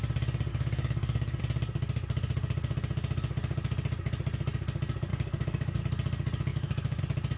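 Honda Grom's 125 cc single-cylinder four-stroke engine idling steadily just after a cold start. It is settling into idle on its own while the ECU relearns after a throttle position sensor reset.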